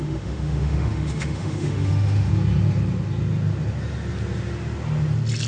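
Liquid being poured onto raw rice in a rice cooker pot: a steady low pouring sound with a short click about one and a half seconds in and another near the end.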